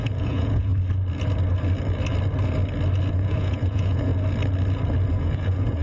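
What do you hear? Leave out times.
Steady, loud low rumble of city street traffic and road vibration picked up by a bicycle's seat-post-mounted GoPro Hero 2 while riding among trucks, vans and buses, with faint scattered ticks of small rattles.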